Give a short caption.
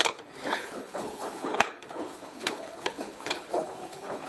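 Irregular sharp wooden clicks and knocks as hands work the slats and holes of a wooden panel, with faint voices behind.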